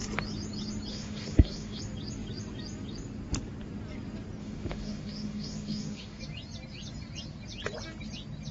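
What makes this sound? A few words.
bird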